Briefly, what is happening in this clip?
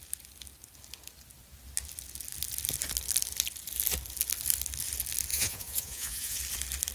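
Fluffy foam slime being squeezed, stretched and pressed between fingers, giving a soft, dense crackling of fine sticky pops and tearing.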